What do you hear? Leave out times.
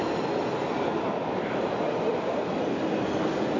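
Steady mechanical rumble of radio-controlled model construction machines running, an even noise with no clear rhythm or single loud event.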